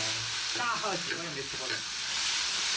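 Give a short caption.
Stir-frying in a large wok: a metal spatula scrapes repeatedly round the pan, each stroke giving a ringing scrape, over the sizzle of chili bean paste and pickled vegetables frying in hot oil.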